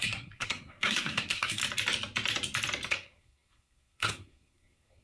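Typing on a computer keyboard, entering a web address: two quick runs of keystrokes, then a single click about two-thirds of the way in.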